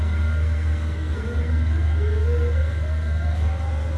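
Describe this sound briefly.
A steady low rumble.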